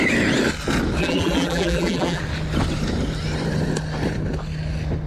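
Traxxas Sledge RC buggy's brushless electric motor whining up in pitch as it accelerates away. The whine drops off sharply about half a second in, then comes back fainter in short rising and falling sweeps as the buggy drives off.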